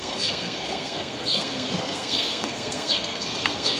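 Birds chirping: short high calls repeating about once a second over a steady wash of outdoor background noise.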